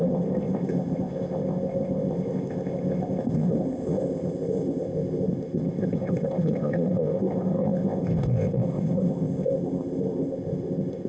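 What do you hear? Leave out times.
Underwater sound of scuba divers breathing through their regulators: a steady muffled low rumble of water.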